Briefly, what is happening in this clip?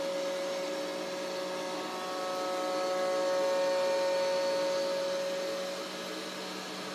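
CNC 3020 desktop router's spindle running as its cutter mills a design into a wooden board: a steady machine whine, with lower tones that come and go as the machine moves.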